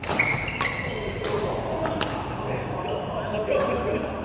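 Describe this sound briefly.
Badminton drill on a wooden court: repeated sharp racket hits on the shuttlecock, with footfalls and short high shoe squeaks on the floor, echoing in a large hall.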